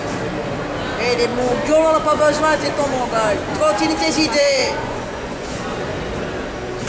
Midi Station, Brussels, a mad woman talking alone.
A woman talking alone in the Midi Station. Une femme parle toute seule dans la Gare du Midi.
Saint-Gilles, Belgium